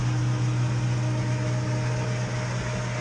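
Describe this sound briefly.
Aircraft engines running on the ramp.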